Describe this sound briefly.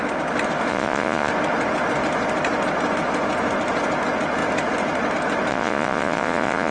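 Colas Rail class 47 diesel locomotive and preserved class 20 diesels passing at low speed: a steady diesel engine drone with wheel and rail noise.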